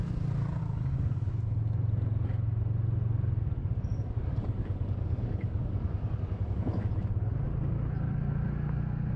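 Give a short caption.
Motorcycle engine running steadily at riding speed, heard from the rider's seat.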